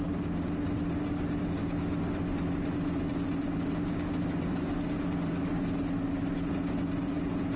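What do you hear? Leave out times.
Car cruising at a steady speed, heard from inside the cabin: an even low drone of engine and tyre noise that holds two steady low notes.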